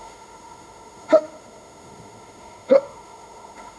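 A man's voice gives two loud, short hiccup-like bursts about a second and a half apart.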